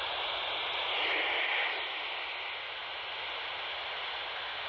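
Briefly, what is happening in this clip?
Handheld VHF radio tuned to 157.450 MHz, its speaker giving a steady rushing, static-like noise.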